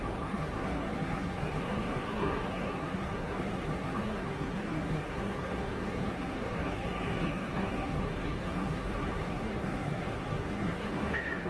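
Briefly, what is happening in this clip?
Steady loud din of open-die forging machinery, a drop hammer and forging manipulator working a white-hot steel billet.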